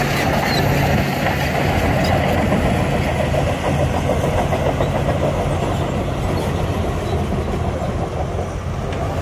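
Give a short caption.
Heavy diesel engines of earthmoving machines running steadily.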